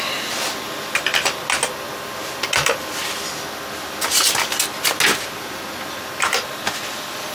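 Keys being pressed on an old beige PC keyboard: a few short clicks in small clusters, the loudest about four and a half seconds in.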